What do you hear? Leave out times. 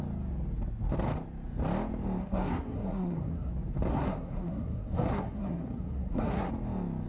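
Audi allroad 4.2 V8's exhaust heard through the stock rear mufflers with the cut-off valves closed, the stationary engine revved in quick repeated throttle blips.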